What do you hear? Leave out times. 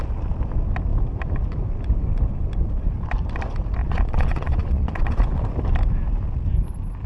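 Mountain bike descending a rocky trail at speed: tyres and frame clattering over loose stones in a run of irregular knocks and rattles, over a steady rumble of wind on the microphone.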